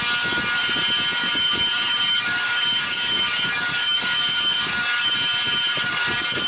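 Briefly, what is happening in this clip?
Fine wire wheel on a Foley 1055 grinder running with a steady motor whine while steel pipe-threader die pins are held against it. The wire scratches the hardened crud and swarf varnish off the dies.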